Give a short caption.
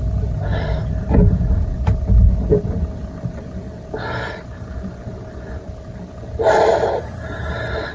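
A man breathing hard from the strain of dumbbell overhead presses, with several short, forceful exhalations. Two dull thumps.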